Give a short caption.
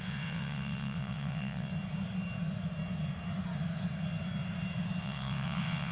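Twin Williams International FJ44-4A turbofans of a Pilatus PC-24 business jet running on the runway.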